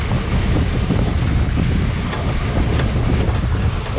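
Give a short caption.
EZ Pack rear-loader garbage truck driving, heard from its rear riding step: a loud, steady rumble of engine and road noise.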